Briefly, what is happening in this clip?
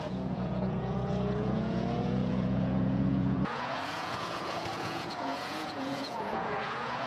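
Drift cars at full effort.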